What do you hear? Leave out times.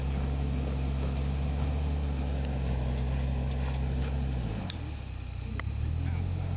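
Hummer SUV's engine running at steady revs under load as it crawls over a rough dirt trail.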